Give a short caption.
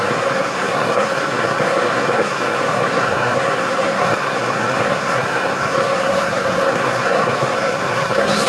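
Turret milling machine spindle running a chamfering bit in its drill chuck: a steady hum with several tones.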